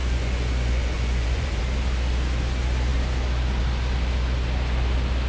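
Steady city street ambience: a continuous wash of noise over a constant low rumble, with no single event standing out.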